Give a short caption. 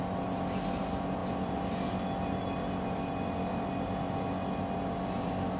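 Steady mechanical hum with a few constant tones.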